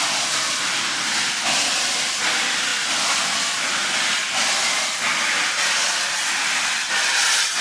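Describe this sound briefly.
LNER K1 class steam locomotive 62005 pulling out of a station with its cylinder drain cocks open. Loud steady hiss of escaping steam, broken by many short strokes as it gets under way and its carriages roll past.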